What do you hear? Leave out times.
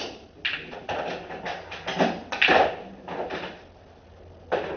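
Pool balls being shot: sharp clicks of cue on cue ball and ball on ball.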